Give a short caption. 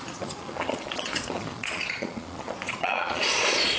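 Close-miked eating sounds: a man biting into, chewing and slurping gelatinous braised beef trotter meat, in irregular loud bursts.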